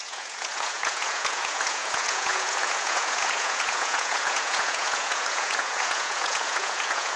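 Audience applauding: many people clapping, starting abruptly, building over the first second and then holding steady.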